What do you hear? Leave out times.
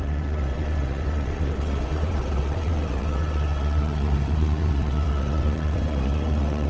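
Helicopter in flight heard from inside the cabin: a loud, steady low drone of rotor and turbine under an even rush of air, with faint steady high whines.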